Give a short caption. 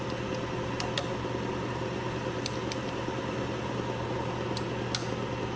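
Steady machine hum in the background, with about eight sharp metallic clicks as a new snap ring is worked into place on an automatic transmission's overdrive unit.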